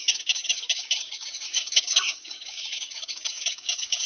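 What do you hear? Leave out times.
Many birds chattering and squeaking in a nesting colony: a dense, high-pitched din of rapid clicks that swells and fades.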